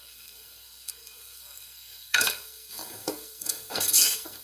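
Steel ladle scraping and stirring the spice powders into a frying onion-tomato masala in an aluminium pot, a string of irregular scrapes starting a little over two seconds in. A faint sizzle of the frying masala runs underneath.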